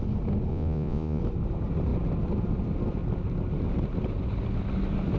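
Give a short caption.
Race car engine heard from an onboard camera during a lap, its pitch falling and rising with the throttle, over heavy wind noise on the microphone.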